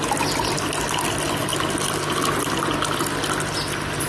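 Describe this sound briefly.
Water poured from a plastic bottle into a glass tumbler with a stone in it, trickling and splashing steadily.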